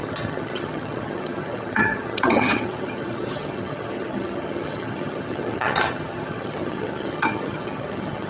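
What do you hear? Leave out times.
Steel ladle and spoon clinking and tapping against glass bowls and a clay pot while pani puri are filled.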